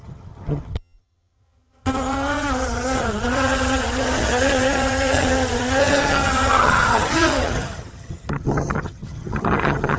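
Quadcopter drone's propellers buzzing close by, the pitch wavering up and down as the motors hold it in the air. Near eight seconds in the pitch drops away as the motors spin down.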